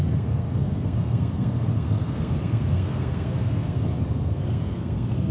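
Space Shuttle Main Engine (RS-25) firing at steady thrust on a test stand: a steady, dense low rumble with no breaks or changes.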